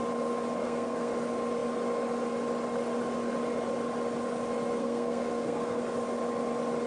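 Steady electrical hum, a few even tones held over a faint hiss: the room tone of the recording.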